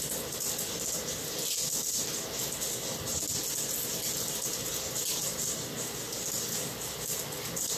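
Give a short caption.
Sea salt being sprinkled by hand over oiled chickpea crackers on parchment paper: faint, irregular light ticks of falling grains and fingers, over a faint steady hum.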